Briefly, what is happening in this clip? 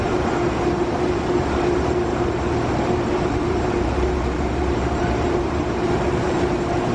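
Amtrak Amfleet passenger coaches rolling slowly past an underground platform: a steady, loud rumble of the moving train with a constant droning hum under it.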